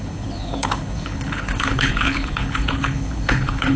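Typing on a computer keyboard: a few scattered keystrokes about a second in, then a quick, irregular run of key clicks from about two seconds on as a number is entered.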